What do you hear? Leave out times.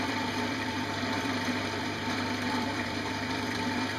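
Wood lathe running steadily with a constant motor hum while a bowl gouge cuts into the spinning green pear wood blank.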